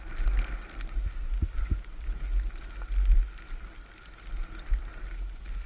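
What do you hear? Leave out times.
Low wind rumble on an action camera's microphone while riding down through deep powder, broken by irregular thumps as the board and camera jolt over the snow.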